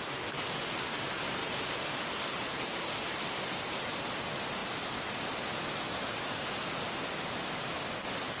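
A steady, even hiss, with a few light rustles and clicks near the end as the cat moves over dry leaves and grass.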